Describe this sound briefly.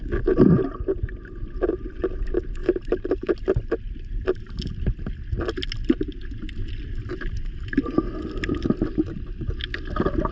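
Muffled sound of water heard through a submerged camera in shallow water: a steady low rumble of moving water with frequent small clicks and knocks, and a few louder knocks.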